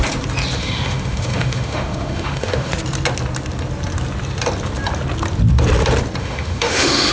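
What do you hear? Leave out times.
Budgerigars chattering softly while feeding on seed, faint scattered chirps over a steady low background hum.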